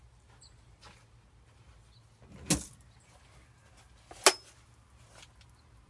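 Two sharp clacks about a second and a half apart, the second the louder, as a 33cc gas chainsaw is handled before a cold start; the engine is not running.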